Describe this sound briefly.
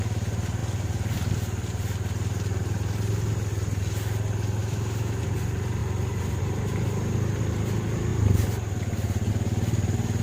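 Daihatsu Gran Max engine running steadily at low, even revs: a continuous low drone.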